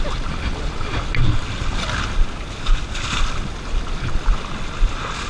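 Water splashing and sloshing in a shallow river as buckets of water are scooped and thrown. A single sharp click sounds about a second in.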